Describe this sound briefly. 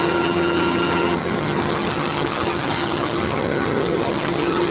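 Heavy scrap-yard machinery handling scrap metal.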